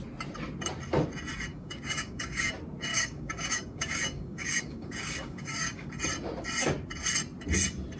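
Regular rasping rubs, about two strokes a second, with a few light knocks, as a gloved hand works a filter into a slot of a QHY CFW3L filter wheel.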